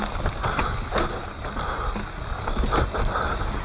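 Mountain bike riding down a leaf-covered dirt singletrack: tyres rolling over dirt and dry leaves, with irregular clicks and rattles from the bike over bumps and a steady low rumble.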